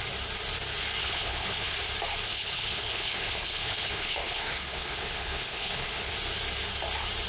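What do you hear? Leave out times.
Chicken and vegetables sizzling steadily in a nonstick frying pan as they are stir-fried, with the spatula clicking and scraping against the pan now and then.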